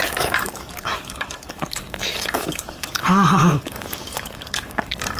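A person eating chicken by hand: chewing, with many small wet mouth clicks. About three seconds in comes a short voiced hum or grunt.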